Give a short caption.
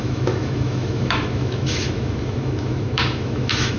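Xiangqi pieces being picked up and set down on the board: a handful of short, light clicks over a steady low hum.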